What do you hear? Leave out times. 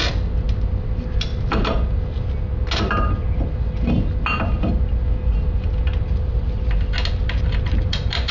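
Small metal brake parts being handled and fitted by hand at a car's front brake caliper bracket: scattered light metallic clicks and clinks.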